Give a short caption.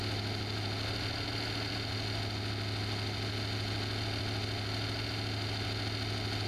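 Off-road race car's engine idling steadily while the car sits stationary, heard from a camera mounted on the car, with a strong constant low hum and no revving.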